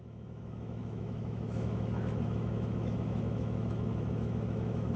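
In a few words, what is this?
engine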